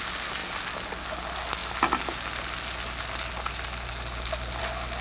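Floured slices of calf's brains frying faintly in butter in a sauté pan, with a few light clicks of a metal spatula about one and a half seconds in as pieces are lifted out.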